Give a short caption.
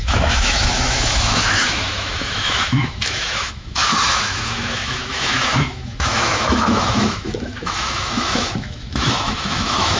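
Hand trowel sweeping over wet concrete: a run of scraping, hissing strokes with short pauses between them as the surface is smoothed.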